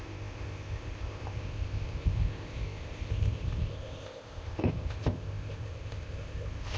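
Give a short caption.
A steady low hum throughout, with several sharp clicks and knocks as the car's doors are opened and handled.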